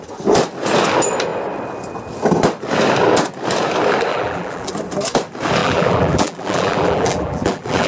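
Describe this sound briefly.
Rifle fire from several shooters on a range firing line, including a Saiga AK-74 sporter in 5.45×39mm.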